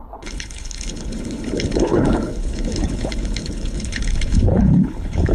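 Water heard underwater through a camera housing: a muffled rushing and sloshing, with louder surges about one and a half seconds in and again about four seconds in.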